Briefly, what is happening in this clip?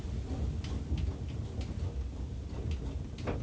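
Steam locomotive moving slowly: a steady hiss of escaping steam over a low rumble, with scattered sharp clicks and clanks from the running gear.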